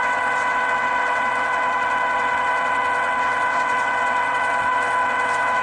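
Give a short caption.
Electric meat grinder's motor running steadily with a high whine while it pushes ground chicken through the stuffing tube into sausage casing.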